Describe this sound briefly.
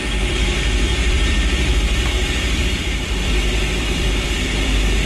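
Steady machinery drone in a yacht's generator room: an even whirring hiss over a low, fluttering rumble.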